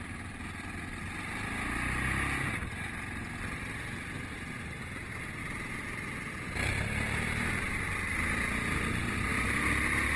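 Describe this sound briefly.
Yamaha Ténéré adventure motorcycle engine running under way, heard from on board the bike.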